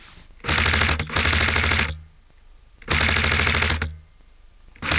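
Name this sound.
airsoft gun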